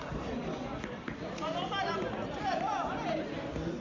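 Distant voices of players and spectators calling out across an outdoor football pitch, with a couple of short sharp thuds about a second in and again shortly after.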